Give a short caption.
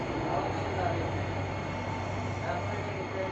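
Aquarium aeration running: a steady rushing noise with a thin high whine, and faint voices now and then.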